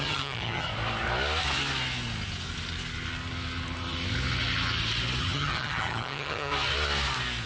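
Dirt bike engines revving over a steady low engine hum. The pitch rises and falls twice, loudest about one and a half seconds in and again near the end.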